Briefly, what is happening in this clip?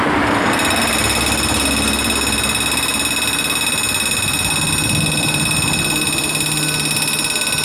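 A car drives over the level crossing.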